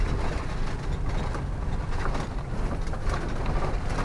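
Vehicle driving slowly over a rough dirt road, heard from inside the cab: a steady low engine and road rumble with scattered clicks and rattles.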